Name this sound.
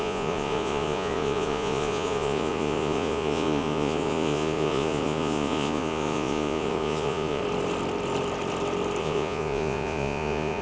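outboard motor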